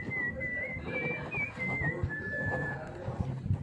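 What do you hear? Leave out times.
A tune whistled on one high, thin tone, stepping from note to note.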